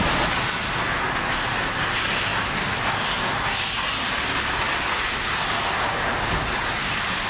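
Steady rushing noise of an indoor ice rink during a hockey game, with skate blades scraping the ice.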